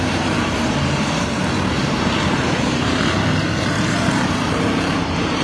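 Engines of several Ford figure-8 race cars running together as they lap the track, a loud, steady mix of engine noise.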